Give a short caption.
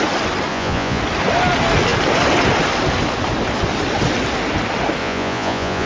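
Sea waves washing onto the shore in slow swells, with wind rumbling on the microphone.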